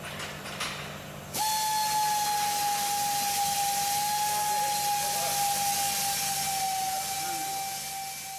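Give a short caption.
A power tool running with a steady high whine and hiss.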